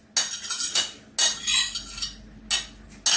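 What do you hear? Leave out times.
A spoon clinking and tapping against a glass mixing bowl, about seven sharp, irregular knocks with a short ring, as diced ham is knocked off into the egg-and-cream quiche filling.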